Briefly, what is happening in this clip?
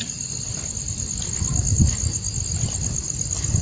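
Night crickets chirping in a steady, high, pulsing chorus, with a few faint low thuds.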